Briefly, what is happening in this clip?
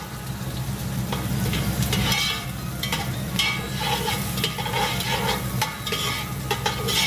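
A metal skimmer clinking, knocking and scraping against cooking pots over a steady sizzling hiss from the stove.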